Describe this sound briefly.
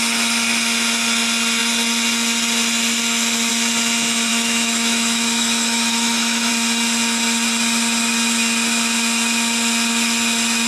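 Small battery-powered Meccano electric motor running steadily through its gear train and chain drive, a constant motor hum with a whine of gears.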